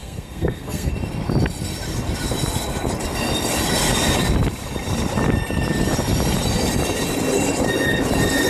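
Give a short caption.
Train wheels squealing steadily against the rails as the carriages take a long curve. Under the squeal runs the rumble of the wheels on the track and the hauling diesel locomotive.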